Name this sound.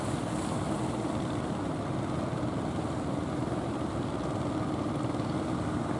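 boat engine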